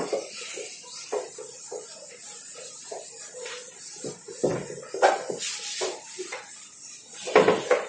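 A cloth duster rubbing across a whiteboard, wiping off marker writing in a run of irregular back-and-forth strokes.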